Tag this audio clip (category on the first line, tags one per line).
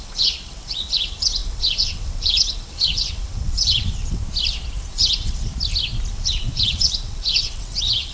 Sound effects > Animals
bird
birdcall
birds
birdsong
chirp
chirping